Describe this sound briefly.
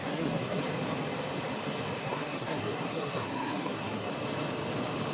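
Cast stretch film production line running at speed: a steady, even mechanical noise from its rollers, motors and winder, with a faint high whine held throughout.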